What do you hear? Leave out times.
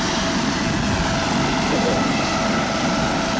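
Air ambulance helicopter running on the ground: a steady turbine whine held on one pitch over a loud, even rush of rotor and engine noise.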